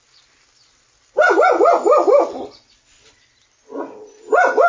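A dog barking: a quick run of about five barks about one and a half seconds in, then a few more near the end.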